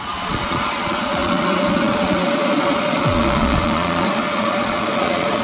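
Portable carpet spot cleaner's vacuum motor running steadily with a constant whine as its hose nozzle is drawn over carpet.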